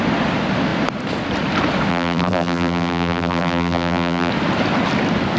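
Steady rushing of creek current, with two sharp clicks: one about half a second in and one near the end.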